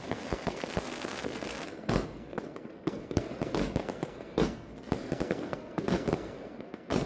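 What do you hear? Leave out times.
A firework battery fires shell after shell in a long rapid barrage, a dense run of launch thumps and bursting bangs.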